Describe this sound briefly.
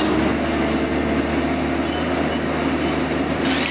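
Forestry harvester's diesel engine and hydraulics running with a steady drone, while the harvester head's chain saw cuts through spruce stems in about a dozen short loud bursts.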